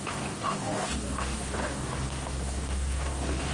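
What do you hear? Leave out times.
A dog eating dry dog biscuits from a bowl.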